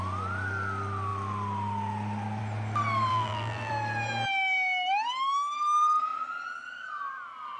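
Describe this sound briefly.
Fire truck siren wailing slowly down and up over the truck's running engine. After a cut, a higher siren rises in pitch.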